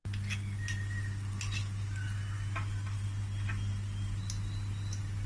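Apple-fritter batter frying in hot sunflower oil in a deep pan: sparse soft crackles and pops over a steady low hum.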